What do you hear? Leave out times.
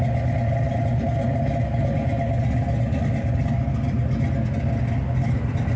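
1967 Ford Mustang's 306 Blueprint crate small-block V8 idling steadily and loudly through Tri-Y headers, an X-pipe and Flowmaster 40 series mufflers.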